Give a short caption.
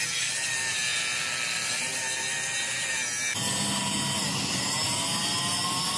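A power tool working on a steel truck frame: a steady, loud rasping whine whose pitch wavers as the tool bears on the metal.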